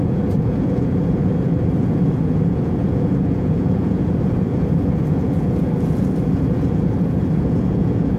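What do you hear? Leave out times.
Jet airliner cabin noise at cruising altitude: a steady low drone of engines and rushing air heard from inside the cabin.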